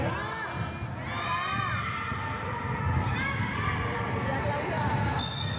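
Youth basketball game in a gym: a basketball bouncing, sneakers squeaking on the hardwood floor, and players calling out, all echoing in the hall. Near the end comes a short, steady, high-pitched whistle blast, fitting a referee's whistle.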